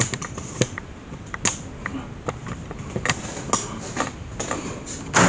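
Scattered clicks and knocks from a phone camera being handled and set down. About five seconds in there is a sudden loud crash that dies away over about a second.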